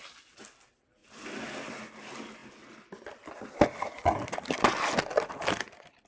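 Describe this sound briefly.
Foil wrappers of Panini Contender football card packs being torn open and crumpled: repeated bursts of crinkling and tearing with short pauses between them.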